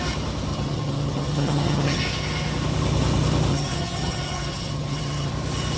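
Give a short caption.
Homemade bandsaw sawmill cutting mahogany planks: the band blade rasps through the wood over the steady running of its stationary drive engine. The cutting noise drops out briefly a couple of times between passes while the engine keeps running.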